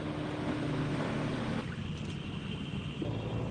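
Motorboat outboard engine running steadily under way. Its note changes abruptly twice, about one and a half and three seconds in.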